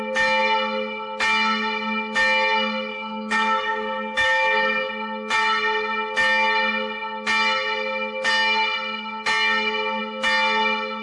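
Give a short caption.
A single swinging church bell ringing at close range inside the belfry.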